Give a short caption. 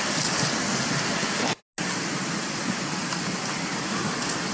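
Outdoor woodland ambience.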